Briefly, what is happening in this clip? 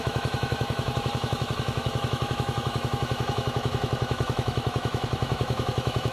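Kamco power tiller's single-cylinder diesel engine running steadily under load as it churns through a flooded rice paddy, with a fast, even chug.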